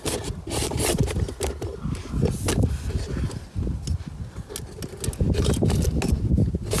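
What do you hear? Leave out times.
Close handling noise: irregular small clicks, knocks and rustles as a handheld phone camera and hands move about the tractor's pump housing.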